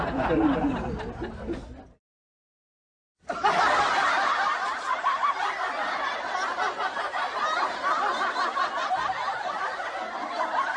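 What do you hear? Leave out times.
Studio audience laughter, a canned laugh track.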